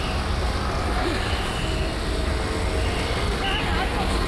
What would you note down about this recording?
In the road corner, Traffic sound, Whistle sound, Matsu Pilgrimage Procession